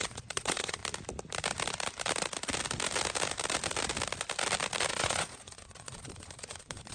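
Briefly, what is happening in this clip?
Ground firework spraying sparks with a dense, continuous crackle and hiss.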